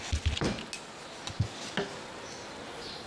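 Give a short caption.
Light hammer taps on a screwdriver, driving a small pin into the aluminium housing of a Zenith Stromberg carburettor water choke.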